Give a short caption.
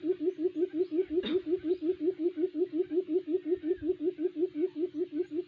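Barred buttonquail giving its booming call.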